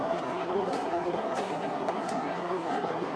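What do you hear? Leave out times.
Steady cabin noise of an Airbus A350-900 in flight, heard from a passenger seat: an even rush of airflow and engine noise with a steady low hum.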